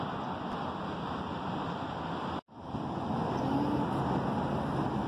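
Steady hum of road traffic passing, broken by a sudden cut to silence about halfway through before the same noise resumes.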